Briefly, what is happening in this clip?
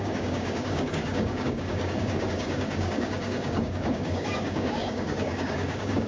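Narrow-gauge railway carriage running along the track, heard from inside: a steady rumble of wheels on rail with light clatter.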